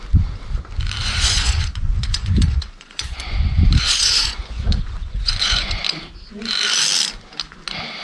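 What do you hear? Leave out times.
Via ferrata gear: metal clicks.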